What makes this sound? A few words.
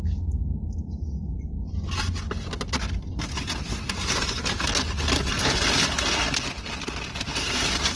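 paper wrapper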